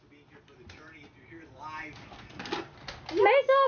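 Light clicks and knocks of plastic toys being handled. About three seconds in, a high-pitched voice sets in with long, drawn-out arching sounds.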